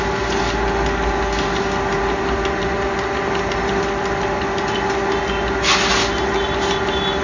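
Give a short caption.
Canon Pixma G2000 inkjet printer's mechanism running with a steady whir during a button-sequence service reset.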